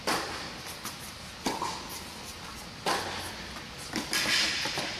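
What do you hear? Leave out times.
Tennis ball being hit by rackets and bouncing on a hard indoor court during a rally.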